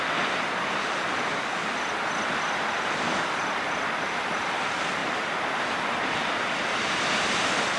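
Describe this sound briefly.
Flood Geyser erupting: boiling water splashing and surging from the vent under venting steam, a steady rushing hiss.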